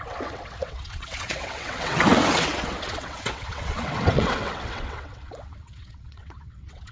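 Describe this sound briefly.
Muddy water splashing and sloshing as people wade chest-deep and thrash their arms, groping for fish by hand.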